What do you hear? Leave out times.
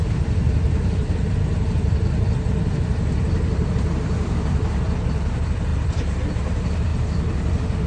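Plaxton Beaver 2 minibus's diesel engine running with a steady low rumble, heard from inside the passenger saloon.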